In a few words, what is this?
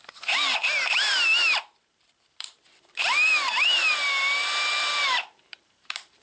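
cordless drill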